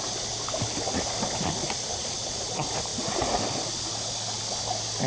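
Yorkshire terriers paddling and splashing as they swim through a shallow river, over the steady rush of the flowing water. The splashing is irregular, with a few sharper splashes about two and a half seconds in and near the end.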